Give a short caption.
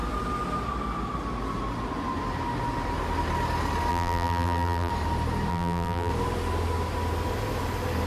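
Class 158 diesel multiple units pulling away from a platform.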